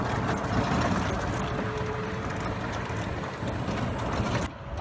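Golf cart driving along a gravel path: its motor running steadily under the rumble and crunch of the tyres on gravel. The noise drops suddenly near the end.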